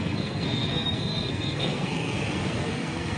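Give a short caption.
Steady low rumble of road traffic, motorbike and car engines blending together without any single sharp event.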